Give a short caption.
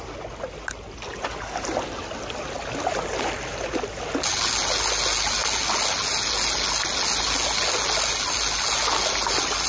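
Sea water washing and lapping against a seawall embankment, with a few small clicks.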